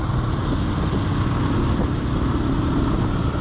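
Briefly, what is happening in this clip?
Motorcycle engine running steadily while being ridden in traffic, heard from the rider's seat.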